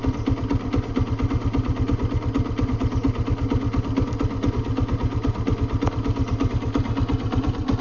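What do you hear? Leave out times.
Motorcycle engine running steadily with an even, rapid firing pulse, heard from on the bike as it rides along.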